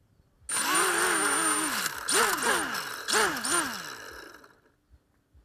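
A small motor revving up and down in quick bursts, with a high steady whine over it, from about half a second in until it fades out near the end.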